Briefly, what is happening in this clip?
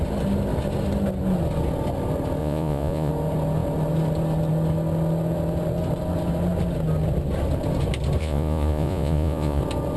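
A Nissan Micra K11 rally car's four-cylinder petrol engine pulling hard at high revs, heard from inside the cabin, rising and falling with the throttle and stepping in pitch at several gear changes. Gravel noise from the tyres and occasional stones clicking against the car run underneath.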